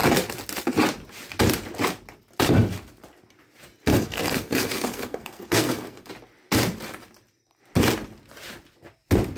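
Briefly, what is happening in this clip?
Camper wall being demolished by hand with a long metal tool: dozens of irregular hard thunks as it strikes, with wood cracking and breaking apart and debris falling between blows.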